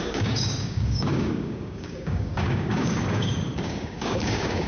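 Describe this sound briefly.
Squash rally.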